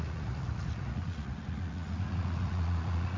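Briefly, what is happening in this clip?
Truck engines running at low speed as a chopped Toyota LandCruiser 200 Series and a 2021 Ram 2500 pickup roll slowly past close by: a steady low engine hum.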